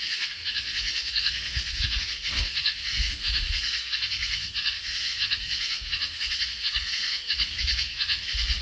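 Background nature-sounds recording: a faint, steady chorus of fine, rapid, high pulsing, with a low rumble underneath.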